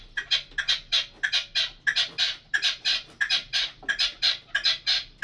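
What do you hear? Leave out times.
Caged red-legged partridge decoy bird singing its 'cante'.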